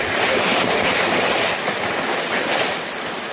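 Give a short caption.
Rustling and crunching of several people walking into dry scrub and brush.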